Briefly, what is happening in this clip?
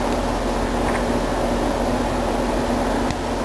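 Steady hiss of room tone and recording noise.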